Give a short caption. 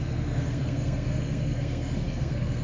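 Engine of a large vehicle idling close by, a steady low rumble.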